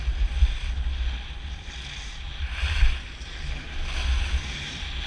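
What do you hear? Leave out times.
Wind buffeting the GoPro's microphone while skiing downhill, with the hiss of skis sliding on packed, groomed snow.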